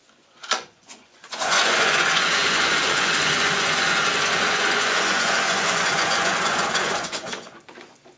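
Outboard motor pull-started: it catches about one and a half seconds in, runs steadily for about five and a half seconds, then dies away. Its throttle is seized, so it runs without throttle control.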